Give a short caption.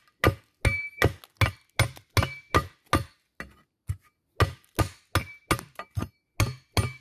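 Bamboo poles knocking and clattering as a bundle is set down.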